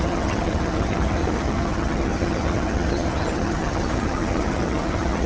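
Steady outdoor background hiss with a faint low hum, broken only by a few faint, short high chirps.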